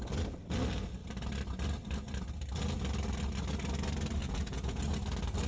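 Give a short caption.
A mud-bog truck's exposed V8 with open tube headers running loud as the truck creeps across the grass.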